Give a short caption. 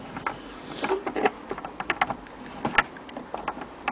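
Clicks, knocks and rattles of an antique gramophone's wooden case and metal parts being handled, coming thick and irregular.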